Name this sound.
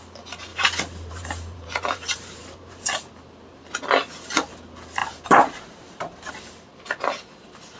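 book pages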